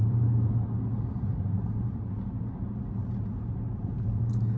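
Dodge Charger SRT8's V8 engine running steadily with a low drone.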